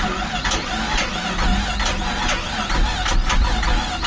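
Starter motor cranking a 2009 Cadillac CTS's engine off a jump pack without it catching, with sharp clicks about twice a second and a low rumble building through the middle: the car is a non-runner that will not start.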